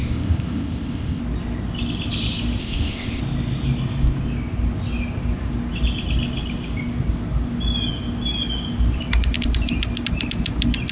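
Birds chirping in short, scattered phrases over a steady low hum. About two-thirds of the way through, a fast, even run of sharp clicks starts, about nine a second, louder than the chirps.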